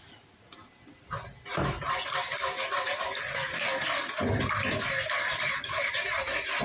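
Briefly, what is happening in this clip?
A black ladle whisking custard into milk in a nonstick pan.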